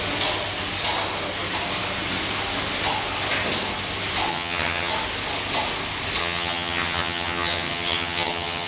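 Industrial egg cleaning and breaking line running, with its roller conveyor carrying eggs: a steady mechanical hum and hiss with irregular light clicks and clatter.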